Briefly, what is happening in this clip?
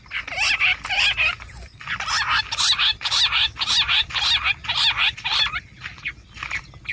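Bush quail calling.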